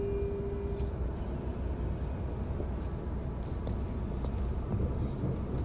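Hitachi IGBT VVVF inverter of a Sotetsu 9000 series electric train whining at one steady pitch, then cutting off about a second in. After that comes the train's steady running rumble of wheels on rail, with a few light clicks.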